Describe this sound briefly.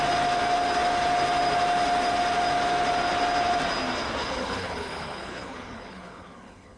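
Metal lathe running steadily with a high whine while spinning a tube being polished with a cloth.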